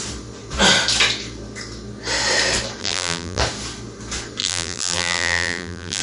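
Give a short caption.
A person breathing hard in short, sharp exhales, with a few dull thumps as dumbbells are set back down on an exercise mat.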